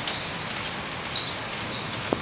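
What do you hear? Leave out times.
Steady, high-pitched night chorus of crickets.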